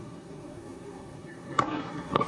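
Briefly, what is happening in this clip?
Tennis doubles rally: rackets strike the ball in quick exchanges, with players grunting on their shots.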